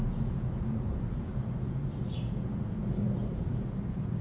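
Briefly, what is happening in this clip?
Outdoor ambience.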